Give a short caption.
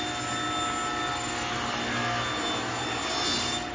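Sliding table saw cutting through a short piece of wood over the steady hum of its running motor.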